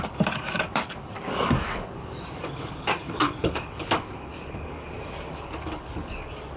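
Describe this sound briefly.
Handling noises as batteries are loaded into a metal Bat-Safe battery box and plugged in: scattered sharp clicks and knocks from the lid, connectors and leads.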